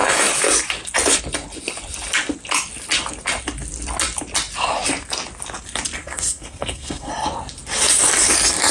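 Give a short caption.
Close-up eating of curry-coated chicken by hand: meat torn off the bone and bitten, with wet chewing, crunching and many sharp clicks of the mouth.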